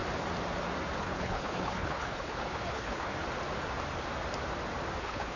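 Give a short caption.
Steady rain falling, a constant even hiss with scattered sharp drop ticks.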